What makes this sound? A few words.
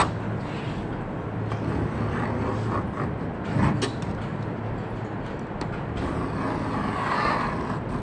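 knife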